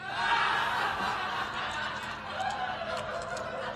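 Human laughter: chuckling and snickering.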